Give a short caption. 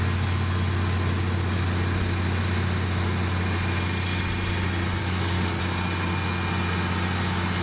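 Massey Ferguson 7480 tractor's six-cylinder diesel engine running steadily under load while pulling a front rotary harrow and a potato planter.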